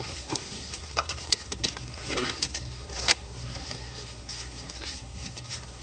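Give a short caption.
Scattered clicks and scrapes of new electrical conduit being threaded into its fitting by hand.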